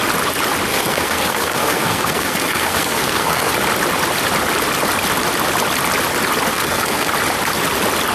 初英親水生態公園, 南華村 - Streams
Streams of sound, Hot weather
Zoom H2n MS+XY